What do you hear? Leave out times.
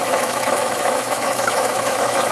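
Steady aquarium water noise with a dense crackle of fine clicks and a faint low hum beneath.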